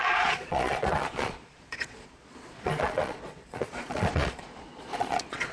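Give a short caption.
Scattered light clicks, taps and rustles of plastic car interior trim pieces being handled.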